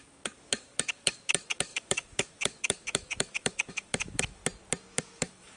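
Quick, even taps of a hatchet's back driving bamboo stakes into packed dirt, about four strikes a second.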